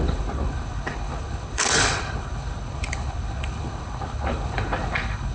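Hands working adhesive tint film onto a car side mirror's plastic turn-signal lens: faint ticks and rubbing of fingers on film and plastic, with one sharp click about one and a half seconds in, over a low room hum.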